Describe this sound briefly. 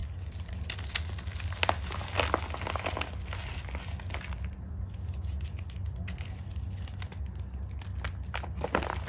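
Blocks of chalk crushed and crumbled by hand, giving an irregular run of crunching and crackling as they break into powder.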